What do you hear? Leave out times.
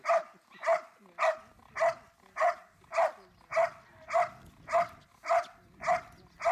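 A dog barking steadily at a helper in the blind during the IPO hold-and-bark exercise.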